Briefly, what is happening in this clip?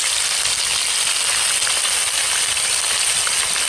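Oil sizzling steadily in a large black pan of tomato slices and vegetable strips frying over a wood fire.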